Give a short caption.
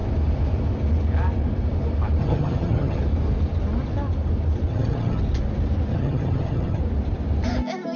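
Steady low rumble of a coach bus driving at speed, engine and road noise heard from inside the passenger cabin.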